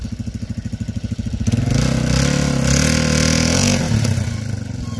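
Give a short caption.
Yamaha dual-sport motorcycle engine running on a rough dirt trail, its note rising and falling with the throttle.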